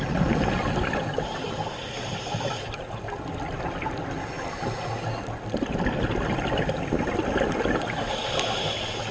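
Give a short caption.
Scuba regulator breathing underwater.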